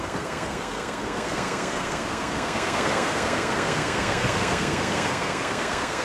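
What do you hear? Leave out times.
Sea surf breaking and washing over rocks, with wind buffeting the microphone.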